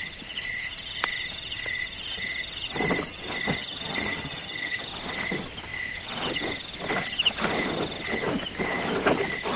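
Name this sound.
crickets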